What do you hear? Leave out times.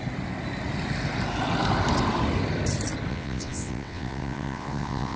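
A car driving past on the road, its tyre and engine noise swelling as it comes close.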